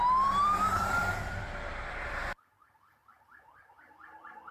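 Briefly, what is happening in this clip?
Emergency vehicle sirens. First comes a single slow wail sweeping down and back up over a steady rumble.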